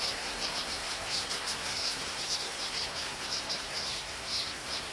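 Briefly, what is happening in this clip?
Baya weavers chattering.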